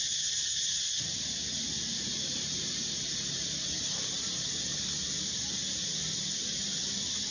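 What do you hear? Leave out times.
Steady high-pitched chorus of insects.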